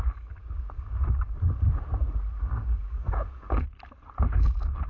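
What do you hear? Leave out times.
Ocean waves and whitewater sloshing and splashing against a foam surfboard, heard through a camera mounted on the board's nose, with a constant low rumble and many small knocks.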